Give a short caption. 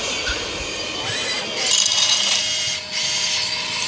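Small electric motors of a model excavator whirring as the arm digs, lifts and swings a bucket of soil.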